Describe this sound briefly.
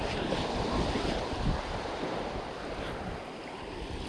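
Small surf washing up on a sandy beach, with wind buffeting the microphone.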